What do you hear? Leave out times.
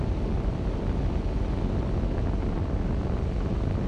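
Xiro Explorer G quadcopter's electric motors and propellers humming in flight, heard from on board.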